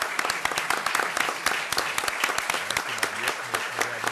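Applause from a room of people, many hands clapping at once in a dense, steady patter.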